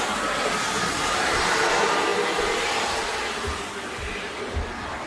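HO-scale model train running on the layout track: a steady whirring and rolling that slowly grows fainter, with a couple of faint knocks near the end.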